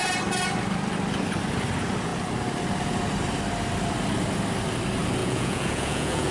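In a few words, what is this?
bus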